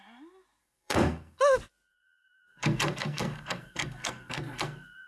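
A heavy thunk, then a brief vocal exclamation. About two seconds in, the metal doorknob of a wooden door starts rattling with rapid, irregular clicks as it is turned and worked, over a faint steady tone.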